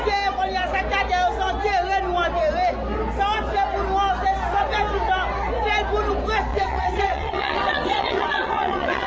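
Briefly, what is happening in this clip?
A crowd of many voices talking and shouting over one another without a break.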